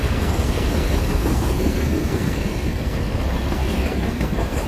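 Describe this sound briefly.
Freight train cars (tank cars, covered hoppers and gondolas) rolling past at close range: a loud, steady rumble and clatter of steel wheels on rail, with faint wavering wheel squeal over the top.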